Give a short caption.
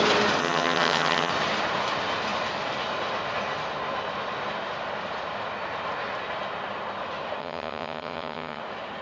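Intermodal freight train's cars, loaded with truck trailers, rolling past with their wheels running over the rails.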